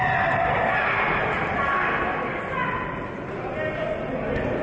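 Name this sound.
shouting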